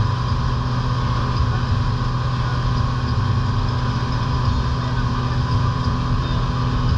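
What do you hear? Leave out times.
Twin outboard motors of a fishing boat running steadily at cruising speed, a constant engine drone over the rush of wind and water from the boat's wake.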